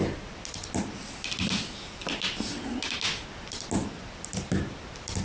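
Fingers tapping and clicking softly on laminated oracle cards on a table. The sound comes in small clusters of light clicks about every three-quarters of a second.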